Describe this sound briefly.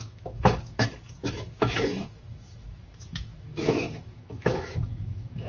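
Wooden spoon stirring chicken in curry sauce in a nonstick pan, scraping the pan in faint, irregular strokes.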